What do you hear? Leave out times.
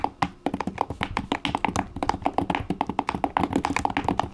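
Fast typing on a small mechanical keyboard fitted with knurled, knob-shaped metal keycaps.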